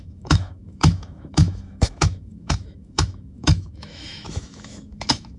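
A steady run of sharp taps, about two a second, as hands handle and knock paper cutouts against each other. There is a short rustle of paper about four seconds in.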